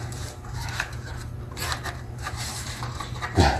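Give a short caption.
Lenovo IdeaPad 100 laptop keyboard being handled and pressed down into its deck: scattered small plastic clicks and rubbing of the keys and keyboard against the palm rest, over a low steady hum.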